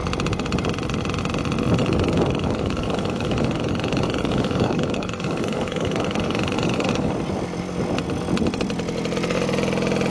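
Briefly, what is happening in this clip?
Engine of a moving vehicle running steadily, its pitch drifting up and down with speed.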